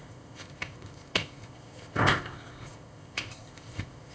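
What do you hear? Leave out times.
Plastic retaining clips and the circuit board clicking and knocking against the plastic case of a Fluke 12 multimeter as the board is prised free with a small screwdriver. Scattered sharp clicks and taps come at irregular intervals, some louder than others.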